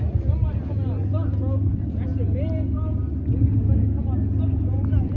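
A car engine idling with a steady low drone, under several people talking over one another indistinctly.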